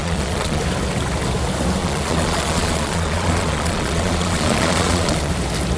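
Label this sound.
waves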